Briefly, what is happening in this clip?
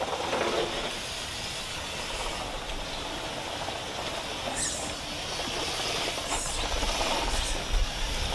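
A 1/8-scale Mad Torque RC rock crawler's motor and gears whirring steadily as it drives.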